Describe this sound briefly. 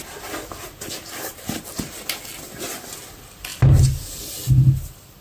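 Gloved hands handling a Nike Dunk High sneaker: soft rustling of its denim upper and laces with small clicks.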